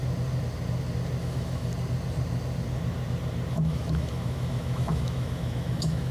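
Small metal clicks and knocks of a screwdriver working screws back into a NEMA 14-50 outlet's mounting plate. There are several sharp clicks from about halfway on, the loudest just after the halfway point, over a steady low hum.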